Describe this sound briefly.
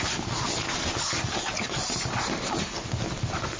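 Russian toy terrier puppies snuffling and scrambling about on a bed, with the bedding rustling under them: many short, irregular soft noises.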